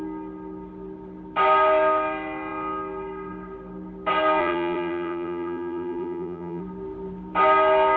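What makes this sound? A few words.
bell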